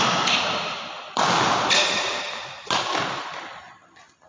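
Badminton rackets striking the shuttlecock during a rally: four sharp hits over about three seconds, each ringing on in the echo of a large hall.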